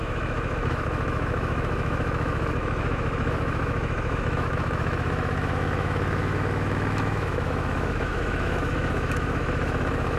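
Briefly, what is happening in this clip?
Honda Rebel 1100's parallel-twin engine running steadily at low revs.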